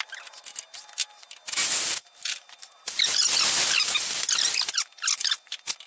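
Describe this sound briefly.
Cordless drill boring rivet holes through aluminium tubing in several short bursts.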